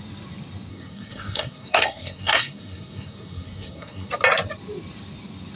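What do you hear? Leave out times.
Non-stick frying and grill pans knocking against each other and the metal wire display bin as they are handled.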